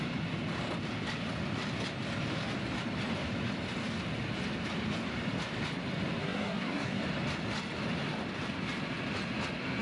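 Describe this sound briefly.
A long DB Cargo freight train of high-sided open wagons rolling past: a steady rumble of wheels on rail with a constant run of wheel clicks.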